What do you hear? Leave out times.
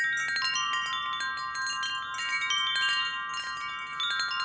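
Wind chimes ringing, many struck tones overlapping and dying away slowly. It grows quieter for a while.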